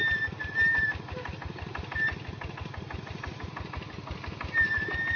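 Single-cylinder diesel engine of a Kubota walk-behind hand tractor running under load, pulling a disc plough through soil, with a steady rapid firing beat. A high thin squeal rises above it in several short spells.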